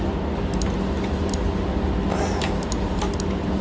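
Scattered, irregular clicks of a computer mouse and keyboard as objects are selected on screen, over a steady low hum of room and computer noise.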